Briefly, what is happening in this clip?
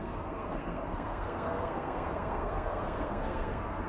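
Outdoor city ambience: a steady hum of distant traffic, with a few faint bird chirps over it.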